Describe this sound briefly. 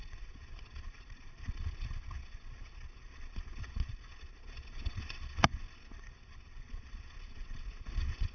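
Mountain bike rattling down a rough, stony track: a steady low rumble of tyres over rocks and ruts, broken by frequent sharp knocks and clicks from the bike as it hits stones.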